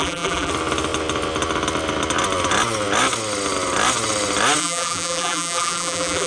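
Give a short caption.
Goped scooter's 29cc two-stroke engine with a DDM expansion pipe. A few clicks.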